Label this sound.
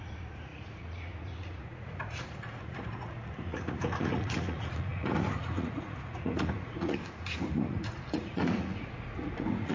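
door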